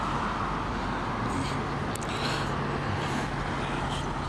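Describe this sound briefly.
Street traffic: cars passing on a multi-lane road over a constant low rumble.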